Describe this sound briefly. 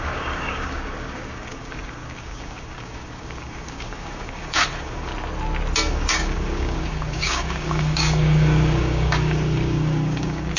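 Metal spoon stirring Malabar spinach leaves in a pan, with occasional sharp clinks of the spoon against the pan's side over a low steady hum.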